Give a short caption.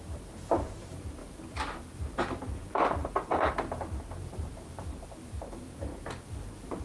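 Scattered knocks, clicks and rattles of hands handling a Melitta Barista TS Smart coffee machine and screwdrivers as it is taken apart.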